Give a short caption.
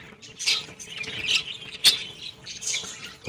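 A flock of budgerigars chirping and chattering.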